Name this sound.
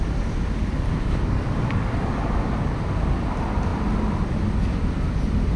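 road traffic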